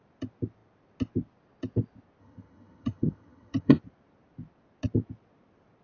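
A steady rhythm of paired soft knocks, one pair about every two-thirds of a second, each pair a quick double knock.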